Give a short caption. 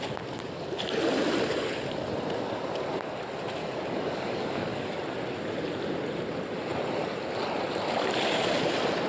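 Sea water washing and surging at the shoreline.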